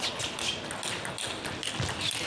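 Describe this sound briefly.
Table tennis ball clicking.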